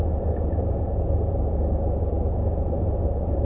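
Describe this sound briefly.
Steady low rumble and hum inside a car's cabin, with nothing else happening.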